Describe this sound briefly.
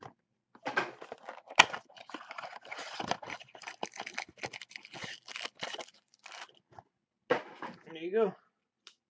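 Plastic shrink wrap being torn and crinkled off sealed trading-card boxes, with card packs rustling and clicking as they are pulled out and stacked.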